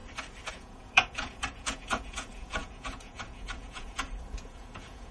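Knife coarsely chopping rosemary leaves: a quick, fairly even run of light knocks, about four or five a second.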